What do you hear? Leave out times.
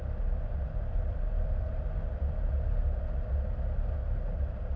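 Wind rushing over the microphone of a camera on a hang glider's wing in flight.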